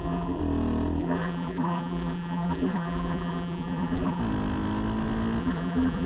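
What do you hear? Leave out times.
Yamaha Raptor 700R's single-cylinder four-stroke engine, fitted with a full CT Racing aftermarket exhaust, idling steadily.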